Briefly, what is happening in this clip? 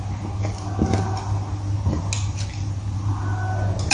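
Scattered, irregular clicks and knocks of small objects being handled on a table, over a steady low hum.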